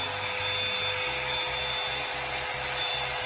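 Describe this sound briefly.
Hot Tools One Step Blowout Volumizer hot-air brush running steadily on its high setting: the rush of air from the dryer with a high, even motor whine.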